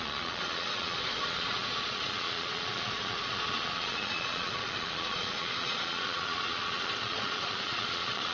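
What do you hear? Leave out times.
Large vertical sawmill band saw running steadily and ripping a hardwood log lengthwise, a constant loud whine and rasp of the blade cutting through the wood.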